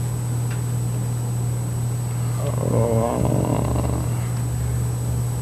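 Steady low hum with a faint steady high whine, and a man's long, drawn-out hesitant "uhh" about two and a half seconds in.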